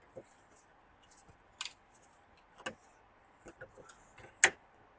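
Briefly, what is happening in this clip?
Flexible steel build plate of a 3D printer being lifted off its magnetic bed and handled.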